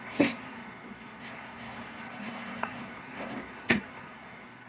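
Pen scratching on paper in a series of short strokes as a signature is written, with a sharp knock about four seconds in.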